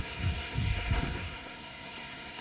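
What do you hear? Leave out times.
Chicken pieces and tomatoes frying in a large aluminium pot, a steady sizzle.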